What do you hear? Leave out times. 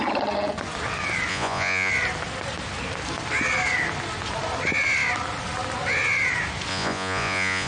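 A donkey braying.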